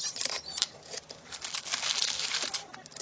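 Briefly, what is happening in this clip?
Small metal hardware clinking and rattling as machine screws, washers and V-wheels are handled and fitted into a plywood plate: scattered sharp clicks with a few longer stretches of jingling.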